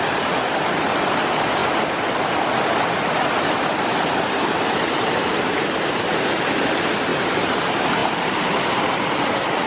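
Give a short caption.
Fast mountain stream rushing over rocks close by: a loud, steady roar of white water.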